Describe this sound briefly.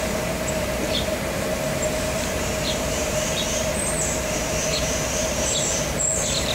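Small songbirds chirping: short, high chirps scattered throughout.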